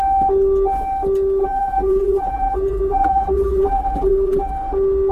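Ambulance hi-lo siren heard from inside the cab: a low and a high tone alternate steadily, each pair lasting about three-quarters of a second. Under it is the low rumble of the van's engine and the road.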